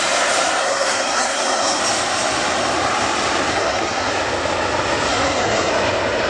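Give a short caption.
Boeing 737-300 jet's CFM56-3 turbofan engines spooling up to takeoff power for the takeoff roll.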